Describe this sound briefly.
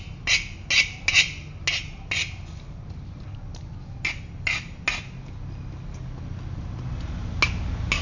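Metal spoon stirring in a large metal wok, knocking and scraping against its side.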